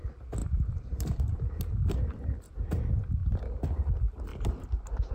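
Footsteps crunching over dry twigs and forest litter, an irregular run of snaps and crackles.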